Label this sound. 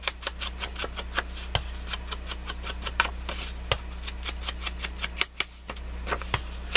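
ink dauber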